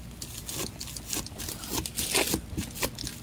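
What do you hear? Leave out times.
Plastic-wrapped kitchen sponge dabbed again and again onto paper with acrylic paint: a run of short, irregular crinkles and crackles of the plastic wrap with each press.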